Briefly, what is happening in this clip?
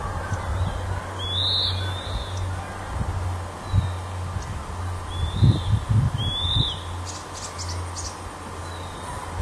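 A bird calling.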